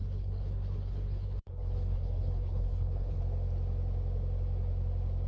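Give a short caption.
Narrowboat's diesel engine running steadily while cruising, a low even drone.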